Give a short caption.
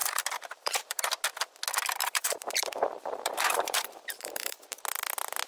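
Old weathered wooden boards being picked up and shifted: irregular knocks, clatters and scrapes of wood on wood, with dry leaves rustling underfoot.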